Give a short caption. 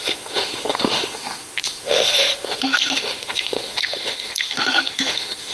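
Close-miked chewing of a mouthful of instant noodles, with scattered sharp wet mouth clicks and the fork stirring and tapping in the bowl.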